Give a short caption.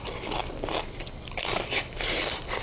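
Biting into and chewing a crunchy hard-shell taco at close range.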